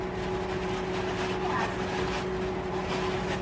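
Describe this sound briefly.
Steady low electrical hum throughout.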